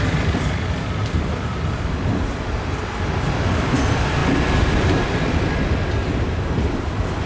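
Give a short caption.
A train running on the rails: a continuous rumble with scattered light clicks and a faint whine at times.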